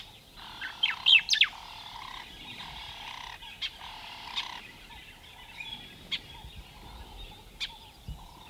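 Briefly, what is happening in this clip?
Dusk bush ambience: birds calling.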